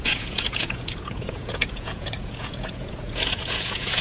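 Close-up chewing of a mouthful of burrito with the mouth closed: soft, wet, irregular clicks and smacks, with a short rustling hiss near the end.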